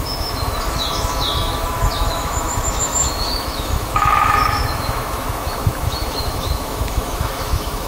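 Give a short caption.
Woodland birds chirping and singing in scattered short notes, with a few rising trills, over a steady low rumble of wind.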